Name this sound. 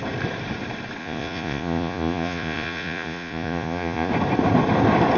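bike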